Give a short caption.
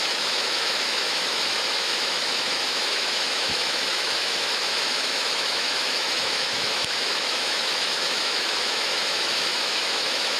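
River water spilling over a low weir, a steady rushing and splashing that never lets up.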